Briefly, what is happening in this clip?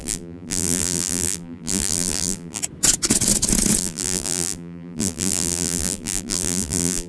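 Computer keyboard typing in quick, irregular bursts of keystrokes with short pauses between them.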